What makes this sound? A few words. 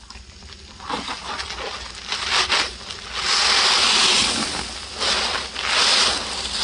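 sponge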